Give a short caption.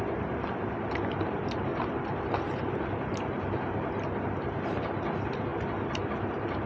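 Eating by hand from a plate: small scattered clicks and smacks of fingers working food on the plate and of chewing, over a steady background noise.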